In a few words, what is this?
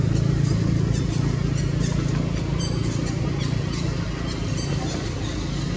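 vehicle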